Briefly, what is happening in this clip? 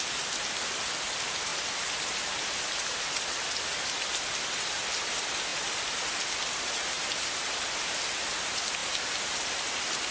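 Steady rain falling on a street: an even hiss with no break.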